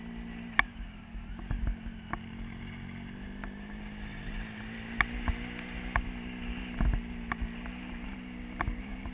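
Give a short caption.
Motorcycle engine running under the rider on a rough gravel track.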